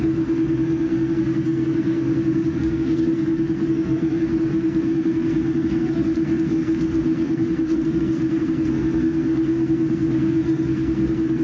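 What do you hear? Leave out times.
Boeing 787-9 cabin noise while taxiing: a steady hum and rumble with a constant low drone that does not change in pitch or level.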